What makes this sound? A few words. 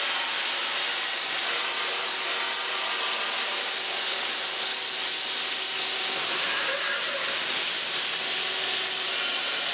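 drilling machine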